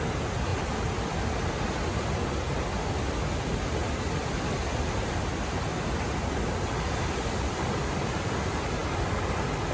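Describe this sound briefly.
Athirappilly Falls, a large waterfall pouring over a rock face: a steady, unbroken rush of falling water.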